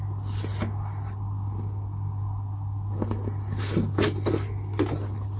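Sheets of printed craft paper being handled and swapped: a few faint rustles and light taps, mostly in the second half, over a steady low hum.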